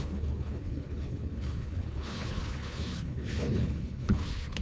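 Cloth work towel rubbed over a plastic engine cover in a few soft strokes, over a low steady rumble, with a couple of light clicks near the end.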